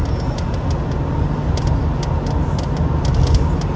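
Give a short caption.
Car cabin noise while driving: a steady low rumble from the engine and tyres on the road, with a few faint clicks.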